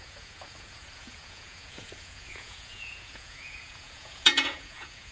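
A steady insect hiss with a few faint knocks. About four seconds in comes one sharp, loud metallic clank that rings briefly, from the steel hand tractor as it is lifted and tilted by hand with its engine off.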